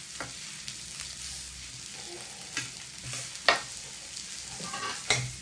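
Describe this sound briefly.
A steady high hiss with scattered light taps and clicks of a baby's hands on a plastic high-chair tray.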